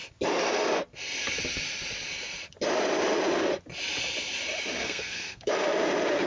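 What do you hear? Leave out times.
Someone blowing up a latex balloon by mouth.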